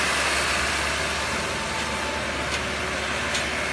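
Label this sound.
tractor engine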